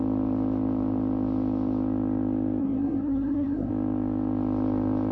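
KTM motorcycle engine running at steady, constant revs while cruising, with no rise or fall in pitch.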